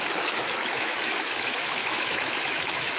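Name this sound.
creek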